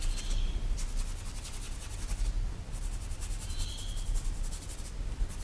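Large no. 24 round brush loaded with thinned raw umber brushing over the painting surface, blocking in the darks of an oil underpainting. The result is faint, scratchy strokes in about four passes.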